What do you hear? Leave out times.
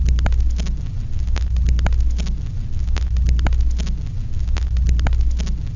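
Old-film noise.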